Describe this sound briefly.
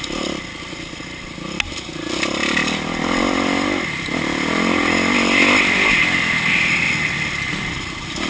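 Dirt bike engine revving up and falling back over and over under the throttle as it is ridden along a rough woods trail. Several sharp knocks and some clatter come from the bike over the bumps.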